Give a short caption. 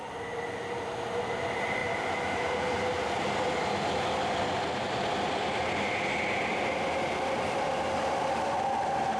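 JR East E231-1000 series electric train passing at speed while still accelerating: traction-motor whine over wheel and rail noise.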